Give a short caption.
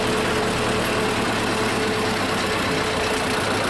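Zetor tractor's diesel engine running steadily while the tractor drives, heard close up from the driver's seat; its note shifts a little a few times.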